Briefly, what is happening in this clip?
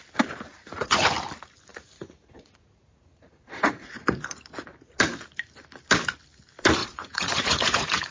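A filled rubber balloon squeezed and kneaded by hand, giving sharp cracks and crackling.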